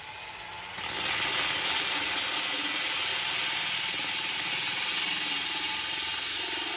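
Cordless drill spinning a diamond hole saw into mirror glass, wet-cutting in a pool of coolant. It makes a steady whirring with a hissing grind that gets louder about a second in, as the bit bites into the glass.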